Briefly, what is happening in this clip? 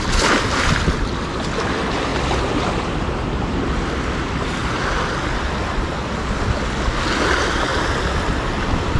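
Small surf washing on the beach with wind on the microphone.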